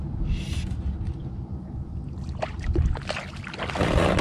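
Fly line being stripped in by hand, a short hiss of line through the rod guides about half a second in, over a steady low rumble. In the second half come a run of sharp clicks and splashy water noise, loudest near the end, as a small trout is brought up beside the boat.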